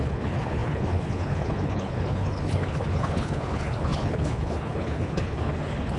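A steady low engine hum under a noisy wash, with scattered light clicks and taps.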